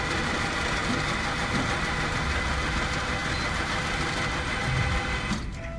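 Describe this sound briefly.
Evention cash recycling machine's note recycler running steadily as it transports and counts a stack of banknotes.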